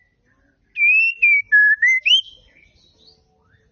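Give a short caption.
Female white-rumped shama calling.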